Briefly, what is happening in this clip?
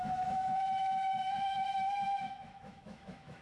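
Steam tank locomotive working a train towards the listener.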